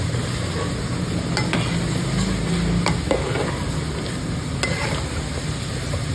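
Rice boiling in a steel pot of water, bubbling steadily, while a slotted steel spatula stirs it and clinks sharply against the pot about five times near the middle.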